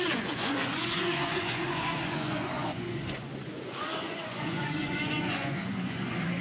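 ProBoat Recoil 26 RC boat's brushless electric motor whining under throttle. It starts with a quick rising-and-falling burst as the capsized hull is powered to roll upright, then holds a steady whine, cuts out around three seconds, and comes back rising around four seconds. Water splashing and wind hiss run underneath.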